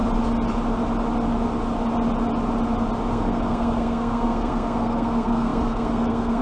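Steady mechanical hum with one constant low tone, like a running fan or motor, unchanged throughout.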